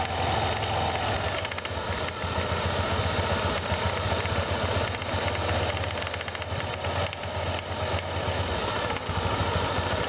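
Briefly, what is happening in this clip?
Honda Vario scooter engine running with its CVT open and the clutch bell spinning while a sandpaper-covered wooden block is pressed against it, giving a steady engine note with a continuous grinding rub. The thick aftermarket clutch shoes are being lapped to sit flat in the bell to cure juddering on take-off.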